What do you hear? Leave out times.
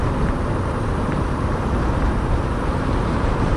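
Steady rush of wind on a helmet camera's microphone, mixed with tyre noise from a mountain bike rolling along a road.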